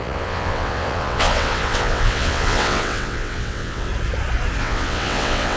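Sea waves breaking and washing up the shore, with a surge of hiss about a second in. A low rumble of wind on the microphone runs underneath.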